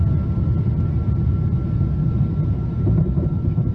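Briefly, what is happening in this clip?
Loud, steady low rumble inside an airliner cabin beside an engine that has disintegrated in flight, its cowling torn away: the failed engine and the air rushing over its wrecked nacelle, with a thin steady whine above it.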